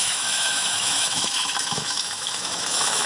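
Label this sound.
spray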